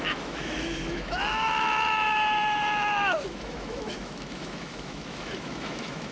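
A man's long, strained cry of pain, held at one pitch for about two seconds from about a second in, rising at the start and dropping away at the end, over a steady low rumble.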